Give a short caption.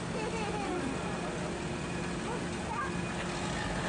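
A car engine idling steadily close by, under scattered background voices of onlookers.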